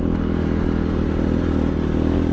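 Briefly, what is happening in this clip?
Four-stroke enduro dirt bike engine under way on a dirt road, revs rising and falling with the throttle. The pitch climbs.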